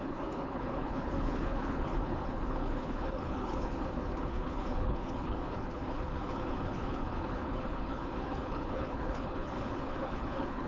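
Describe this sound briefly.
Wind rushing over the microphone and tyre noise from an e-bike riding along a paved street, with a steady hum running underneath.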